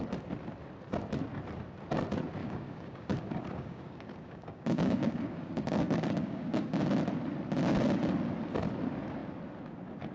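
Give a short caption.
Fireworks display: aerial shells bursting in rapid volleys of bangs and crackle.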